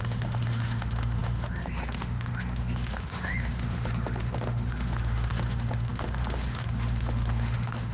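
Cockatiels pecking and cracking sunflower-seed mix in a feeding dish: rapid, irregular small clicks and crackles, with two faint bird chirps about one and a half and three and a half seconds in, over a steady low hum.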